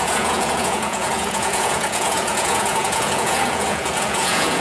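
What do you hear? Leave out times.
Drag race car engine idling, steady and loud, with no revving.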